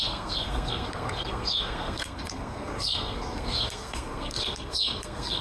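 Key fob buttons clicked several times in quick succession, sharp plastic clicks that get no response because the fob is too cold to work. Birds chirp repeatedly in the background.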